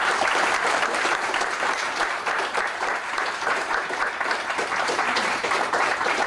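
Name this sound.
applause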